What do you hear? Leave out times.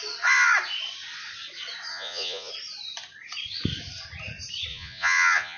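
House crows cawing.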